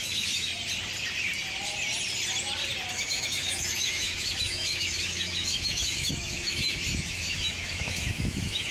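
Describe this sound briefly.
A large flock of American robins calling, a dense, continuous chorus of chirps from many birds at once.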